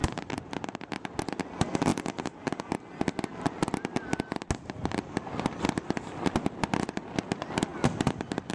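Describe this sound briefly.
Aerial fireworks display.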